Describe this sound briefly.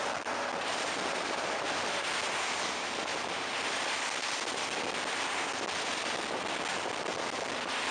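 Wind rushing and crackling over the microphone on the deck of a moving ship.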